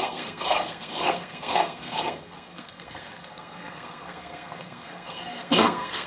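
Metal perforated ladle stirring and scraping around an aluminium kadai of boiling sugar syrup and grated coconut, at about two strokes a second. The strokes fall softer midway, leaving the syrup bubbling, and a louder scrape comes near the end.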